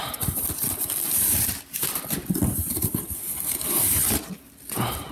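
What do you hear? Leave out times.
Cardboard shipping box being handled and crumpled kraft packing paper pulled about inside it: paper rustling and crinkling, cardboard flaps scraping and clicking, in several bursts with short pauses.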